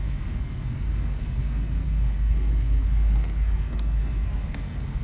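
Steady low background rumble with computer mouse clicks: two quick double clicks about three and a half and four seconds in.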